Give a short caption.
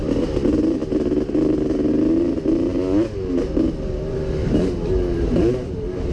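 Pre-1990 Yamaha YZ250 two-stroke motocross bike ridden hard on a dirt track, heard from the rider's point of view. The engine pitch keeps rising and falling with throttle and gear changes, with a few brief drops where the throttle is shut off.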